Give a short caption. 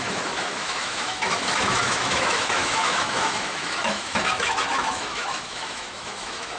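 Metal hardware and tools clinking and knocking again and again as table-saw parts are handled and fitted, over a steady hiss.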